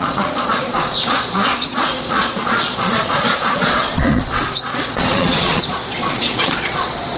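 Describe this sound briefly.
A cleaver slicing raw fish on a wooden chopping block, with short knife taps and scrapes, while ducks quack in the background.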